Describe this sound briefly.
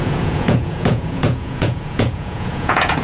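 Hammer blows on a screwdriver held against the screws of a washing machine's gearcase, breaking screws that are too tight to unscrew.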